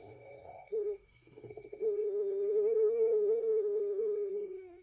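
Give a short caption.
A puter pelung, a long-cooing Barbary dove, cooing.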